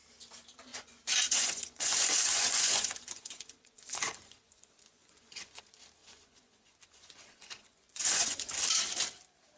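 Packaging crinkling as it is handled, in two spells: one starting about a second in and lasting about a second and a half, and another near the end lasting about a second. Faint rustles and light ticks come between them.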